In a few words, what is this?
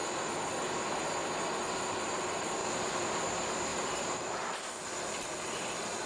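furnace burner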